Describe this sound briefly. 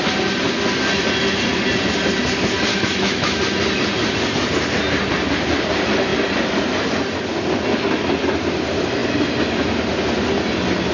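Freight train cars rolling past, steel wheels clattering steadily over the rails.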